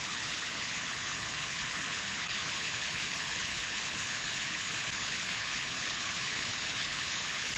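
A waterfall running: a steady rush of water plunging down a rock face, fading out near the end.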